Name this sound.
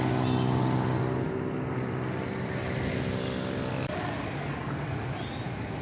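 traffic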